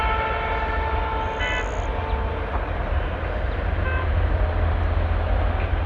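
A long steady horn blast, one held chord of several tones, that cuts off about two and a half seconds in, over a steady low rumble.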